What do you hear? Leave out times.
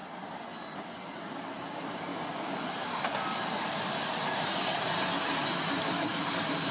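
Electric tramcar No. 331 passing close by on street track, its steel wheels running on the rails.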